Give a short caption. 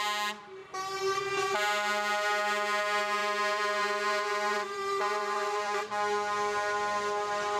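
Truck air horns honking in long blasts, several horns sounding together as a chord.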